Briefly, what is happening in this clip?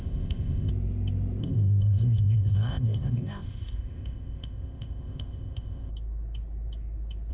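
Car engine idling while the car sits stopped, a steady low rumble heard from inside the cabin, with a fast, even ticking running throughout.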